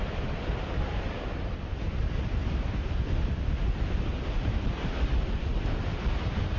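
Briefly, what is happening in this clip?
Wind buffeting the microphone over breaking ocean surf, with a helicopter flying at a distance.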